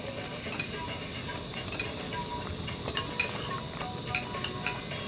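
Spoons clinking faintly against ceramic soup plates while people eat, scattered light clinks about every half second to a second.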